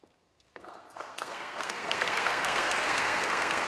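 Audience applauding: a few scattered claps about a second in, quickly swelling into steady, full applause.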